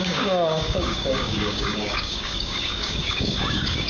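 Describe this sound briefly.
Nature-soundtrack ambience: a steady chorus of croaking animal calls, with a high steady tone running under it.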